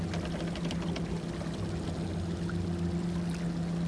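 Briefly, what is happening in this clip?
Minn Kota electric trolling motor humming steadily as it pushes the canoe, over water trickling and lapping along the hull.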